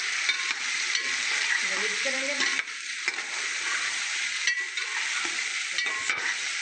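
Chicken pieces sizzling as they fry in oil in a metal pot while a slotted metal spoon stirs them, with a steady hiss and occasional clicks and scrapes of the spoon against the pot.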